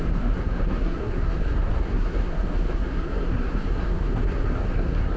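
Steady low rumble of a river shuttle boat under way, its engine running at cruising speed, heard from inside the passenger cabin.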